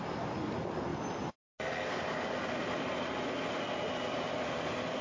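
Steady city traffic rumble from vehicles on the street and the elevated highway, with a steady high whine after a split-second gap about one and a half seconds in.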